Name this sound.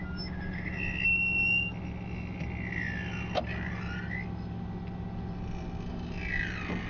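winch cable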